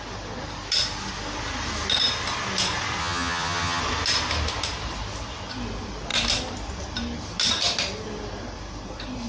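Sharp metal-on-metal clinks and taps from a wrench and bare engine parts being handled, a dozen or so spread through, some in quick pairs or triples, each with a brief high ring.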